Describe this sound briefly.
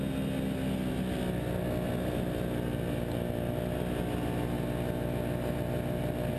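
Can-Am 1000 XT ATV's V-twin engine running steadily under load while the tracked machine rides through snow.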